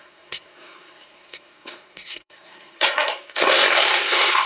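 Cordless power driver spinning out the clutch cover bolts, after a few faint clicks: a short whir about three seconds in, then a louder run of about a second.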